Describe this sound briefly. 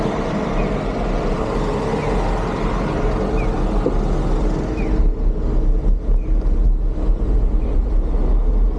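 Wind rumbling on an action camera's built-in microphone while cycling, mixed with road traffic noise.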